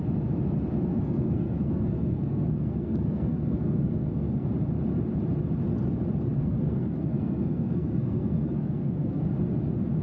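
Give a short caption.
Jet airliner cabin noise in flight: a steady, loud, low rumble of the engines and rushing air, heard from inside the passenger cabin.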